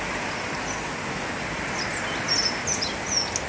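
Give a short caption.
Outdoor garden ambience.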